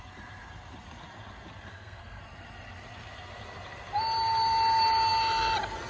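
Garden-railway model of an E91 electric locomotive sounding its horn once: one steady high tone of about a second and a half, starting about three and a half seconds in and cutting off sharply. Under it runs the faint rumble of the model rolling along the track, growing louder as it comes closer.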